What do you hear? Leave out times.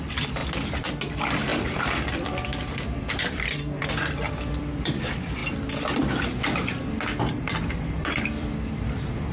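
A long metal spoon stirring soup in a large metal stockpot, clinking and scraping irregularly against the pot's side, with liquid sloshing.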